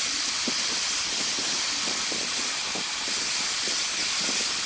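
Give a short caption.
Turning tool cutting into a large wooden blank spinning on a wood lathe: a steady hiss of shavings coming off the wood.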